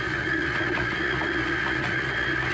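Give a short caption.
Stand mixer running on a very low speed, its motor humming steadily as the flat beater works sprinkles through thick cookie dough, with light irregular ticks from the beater and bowl.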